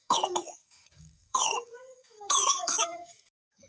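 A few short coughs, four sharp bursts spread over about three seconds.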